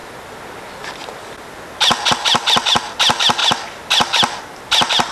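Airsoft electric rifle (AEG) firing about fifteen quick single shots in three short strings, starting about one and a half seconds in, each a sharp crack with a brief ring.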